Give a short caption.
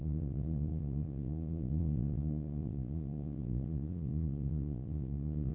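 Steady low background hum of the room, with no distinct events.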